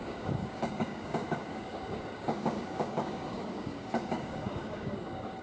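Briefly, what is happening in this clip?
JR West 323 series electric train passing close by, its wheels clicking over the rail joints in a steady clickety-clack over a running rumble.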